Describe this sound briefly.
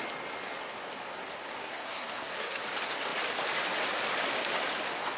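Sea water washing and lapping at the shoreline, a steady rushing that swells and eases.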